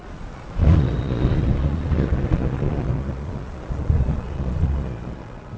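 Rumbling thunder over steady rain. The rumble swells sharply about a second in and then slowly dies away.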